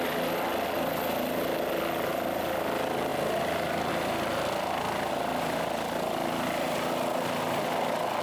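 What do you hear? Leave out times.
Bell 407 helicopter's turbine engine and main rotor running steadily.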